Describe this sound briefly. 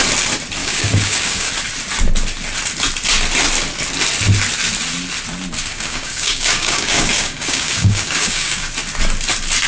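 Trading-card pack wrappers crinkling and tearing as packs are ripped open and handled.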